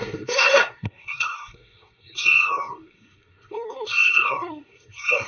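A young kitten meowing three times, each a short, high call that rises and falls in pitch.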